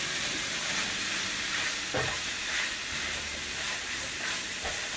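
Chicken, onion and capsicum filling frying in a nonstick pan with a steady sizzle, as a silicone spatula stirs flour through it with scraping strokes. There is a brief knock about two seconds in.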